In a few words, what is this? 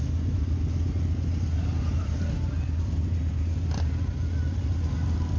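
motorcycle engine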